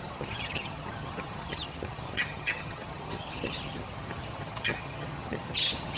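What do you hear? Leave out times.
Wild songbirds calling: scattered short, sharp notes and two longer arched, shrill calls.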